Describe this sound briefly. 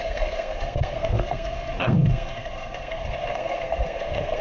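Steady mechanical drone heard underwater.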